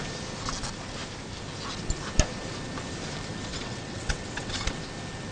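Scattered faint metal clicks and knocks from a makeshift lever hoist being worked by hand to lift an engine. The sharpest click comes a little under two and a half seconds in, with a longer scrape near the end.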